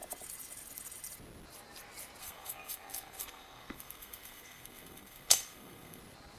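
A small bristle brush scrubbing degreaser-soaked rubber mincer feet: runs of faint, quick, scratchy strokes. One sharp knock comes a little over five seconds in.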